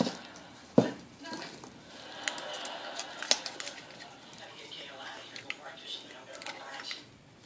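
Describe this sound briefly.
Sharp clicks and knocks of a quick-release battery tray on an RC helicopter being worked by hand.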